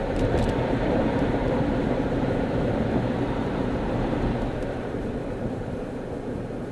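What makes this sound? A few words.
car interior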